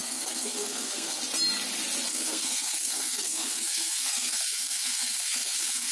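Chopped garlic and green chillies sizzling in hot mustard oil in a steel kadhai, stirred with a metal spatula, with a sharp tick of the spatula about one and a half seconds in. The sizzle grows a little louder around two and a half seconds in, as the chillies go into the oil.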